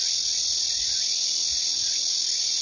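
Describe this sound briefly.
Late-summer insect chorus.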